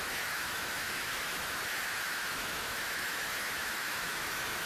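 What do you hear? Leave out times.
Honda CBR600RR's inline-four engine running hard at track speed, mostly buried under loud wind rush over the bike-mounted camera.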